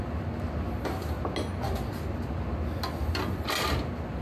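Metal number plates being handled and laid down on a workbench: a few light clinks and taps, then one louder clatter near the end, over a steady low background hum.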